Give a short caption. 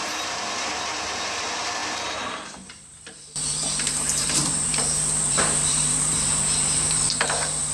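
Metal lathe running steadily while turning an aluminium sheet spacer, a continuous machine whir with a gear whine.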